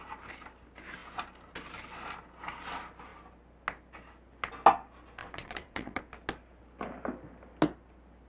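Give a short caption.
Handling noises on a wooden floor: scattered clicks and knocks as small objects are picked up and set down.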